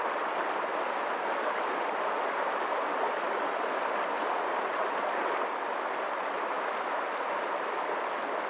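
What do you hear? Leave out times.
Swiftly flowing water rushing steadily, with no breaks or changes.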